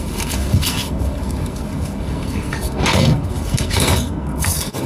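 An opened iPhone 11 Pro Max being handled and set on a table: a sharp knock right at the start, a louder knock with a scrape about three seconds in, and small clicks and rubs from gloved fingers on the phone.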